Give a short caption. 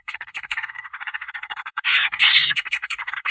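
Yellow-vented bulbul (trucukan) lure call.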